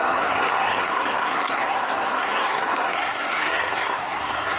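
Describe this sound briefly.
Boeing 737-800's CFM56 jet engines running steadily, a continuous rush with a low hum, as the airliner moves along the ground.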